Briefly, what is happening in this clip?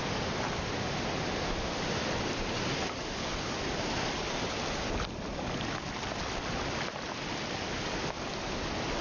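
Surf washing in over a beach of rounded stones, with wind buffeting the microphone.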